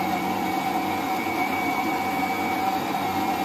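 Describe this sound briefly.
Electric mixer-grinder blending pineapple chunks with water and sugar in its stainless-steel jar, its motor running at a steady high speed.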